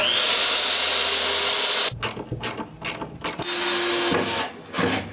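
Tools at work: a loud steady rushing noise for about two seconds, then a run of quick mechanical clicks, with two shorter bursts of the rushing noise between further clicks.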